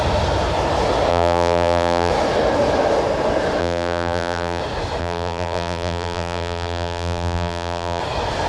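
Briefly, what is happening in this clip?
Freight train of open coal wagons rolling past: a steady rumble and clatter of steel wheels on rail, swelling slightly as groups of wagons go by.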